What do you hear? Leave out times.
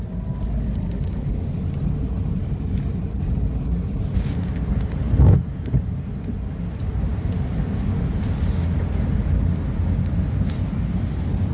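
Car moving along a flooded road, heard from inside.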